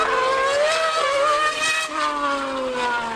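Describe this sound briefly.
A 2013 V8 Formula 1 car and a Yamaha R1M superbike racing on track, their engines screaming as the pitch climbs under acceleration.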